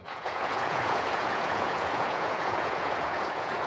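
Audience applauding: dense, steady clapping that starts just after the beginning and carries on without a break.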